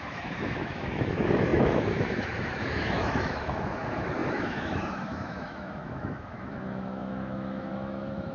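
Race-convoy vehicles, a team car and a motorcycle, passing close by on the road: tyre and engine noise swells about one and a half seconds in and fades away. A steady humming tone starts near the end.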